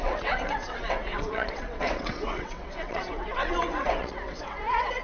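Several voices of players and spectators at a girls' soccer match calling out and chattering, overlapping and unintelligible, over a steady low rumble.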